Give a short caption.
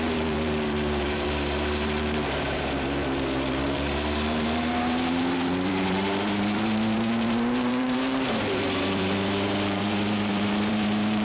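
A vehicle's engine running under way, its pitch climbing as it accelerates and sinking as it eases off, with a couple of abrupt pitch changes at gear shifts, over steady road and wind noise.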